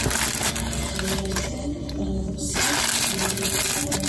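Paper napkin being scrunched and crumpled in the hands while wiping the fingers, in two stretches of rustling with a short lull between them.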